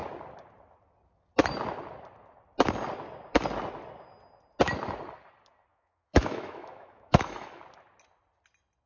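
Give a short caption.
Glock P80 9mm pistol fired in slow, steady succession through a magazine.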